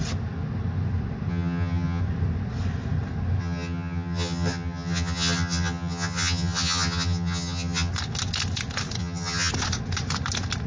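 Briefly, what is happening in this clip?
Foil booster pack wrapper crinkling and crackling as it is worked open by hand.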